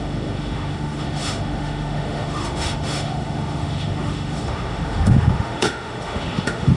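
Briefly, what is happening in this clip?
Knife blade chopping and cutting through a raw pig's leg on a wooden chopping board.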